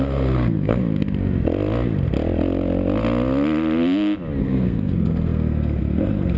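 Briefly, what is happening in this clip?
2011 Kawasaki KX250F's single-cylinder four-stroke engine under hard riding, revving up and down again and again as the throttle is worked, heard from the rider's helmet camera.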